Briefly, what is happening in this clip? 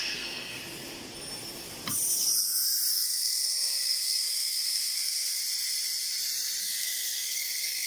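Machine hum from a CNC router.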